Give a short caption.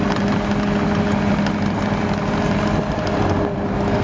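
Kubota V3307 3.3-litre four-cylinder diesel of a Bobcat T650 skid steer running, with wind buffeting the microphone.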